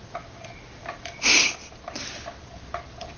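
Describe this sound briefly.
Scattered light clicks and taps of a plastic cat activity toy as a cat paws its spinning blue foam-covered tubes around the post.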